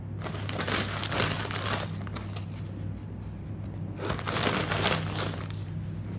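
Hands pressing dry moss down around an orchid in a small plastic pot, giving two bursts of crinkling rustle: one about half a second in and one past the middle, each a second or so long.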